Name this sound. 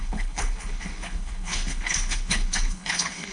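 bike hub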